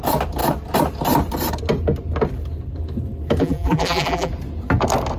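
Hand socket ratchet clicking in a run of short, quick strokes as a bolt is loosened to take a Jeep Wrangler's top off.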